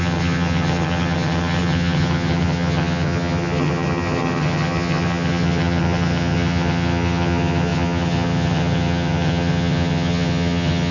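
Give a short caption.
Craftsman 29-inch snowblower's 9 hp Tecumseh Snow King single-cylinder engine running steadily, holding its speed without surging after its carburetor pilot jet was cleared.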